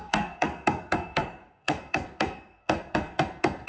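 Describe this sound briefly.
Cobbler's hammer striking a leather heel base held on an iron shoe last: about fourteen quick, sharp blows in three runs, each with a short metallic ring from the last.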